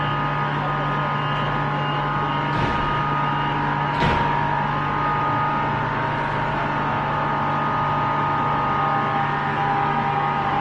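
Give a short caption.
Metro train at the platform giving off a steady electric hum and whine.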